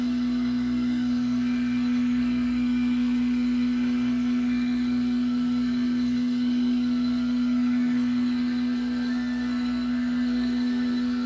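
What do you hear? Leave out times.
Groundnut husk grinder machine running loudly and steadily, with a strong, even hum as peanut shells are fed into its hopper.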